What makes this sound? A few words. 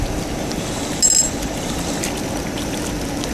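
clicks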